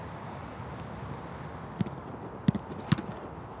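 A few sharp thuds of a football being struck and bouncing on artificial turf, the first about two seconds in and two more within the next second, over a steady low background hum.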